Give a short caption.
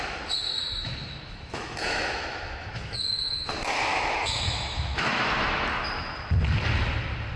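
Squash rally.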